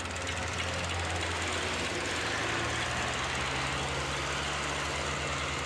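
Farm tractor's diesel engine working hard as it hauls a heavily loaded trolley up a sandy slope, a steady pounding note that rises a little in pitch about halfway through.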